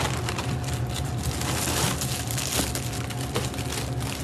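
Packaging crinkling and rustling as a parcel is opened by hand, with many small sharp crackles; it is a little louder about two seconds in.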